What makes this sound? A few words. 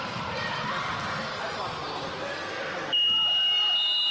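buzzer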